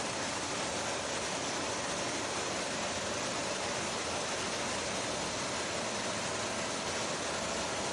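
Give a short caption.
Steady, even rushing noise of a large milling machine running while its milling head traverses along the column, with no distinct tones or knocks.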